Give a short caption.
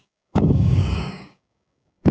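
Low rumbling ambience of a crowded hall in three short bursts, each opening with a sharp knock, cutting out to complete silence in between.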